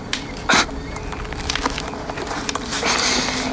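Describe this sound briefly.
A book being handled over quiet room tone.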